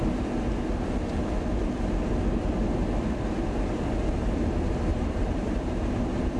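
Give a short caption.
Steady low rumble of a vehicle driving on a snow-covered highway: road and engine noise mixed with a rushing hiss.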